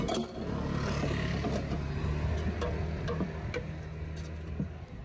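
Street traffic with a motor vehicle's engine running steadily. A sharp clack comes about a third of a second in, and a few light clinks follow, from a steel ladle against a steel batter pot.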